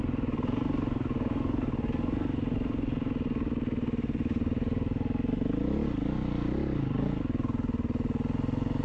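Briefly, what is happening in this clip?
Beta 500 dirt bike's single-cylinder four-stroke engine running continuously while riding, its pitch rising and falling with the throttle.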